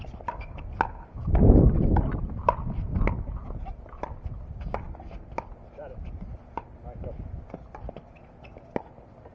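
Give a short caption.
Pickleball rally.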